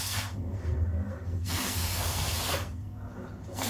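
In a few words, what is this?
blowing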